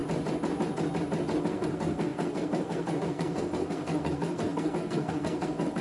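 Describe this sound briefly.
CNY E900 portable computerized embroidery machine stitching steadily, its needle clattering in a fast, even rhythm.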